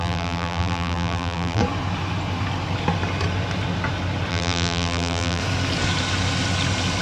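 Sliced sausage sizzling in a frying pan as a plastic spatula stirs it, with a few light clicks, over a steady low hum. About four and a half seconds in, a louder, hissier sizzle of potato slices frying in hot oil.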